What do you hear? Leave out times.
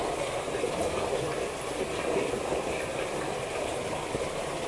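Steady rushing of water flowing through a stony ditch, running high after a big flood.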